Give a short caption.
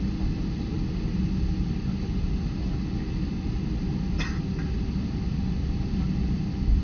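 Airliner cabin noise while taxiing before takeoff: a steady low rumble of engines and wheels heard from inside the cabin.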